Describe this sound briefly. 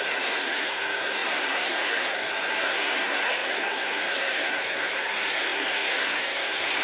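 ED4M suburban electric multiple unit passing close at speed.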